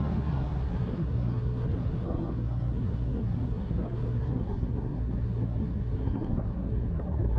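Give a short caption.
Gyrocopter engine and propeller running steadily at taxi power, a constant low drone, with wind buffeting the microphone in the open cockpit.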